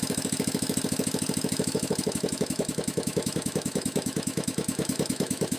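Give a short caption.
Small single-cylinder OHV engine running at idle with an even firing beat.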